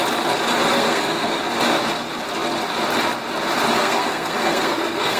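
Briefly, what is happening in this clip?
Heavy storm rain and strong wind gusts lashing trees. A dense rushing noise swells and eases with each gust.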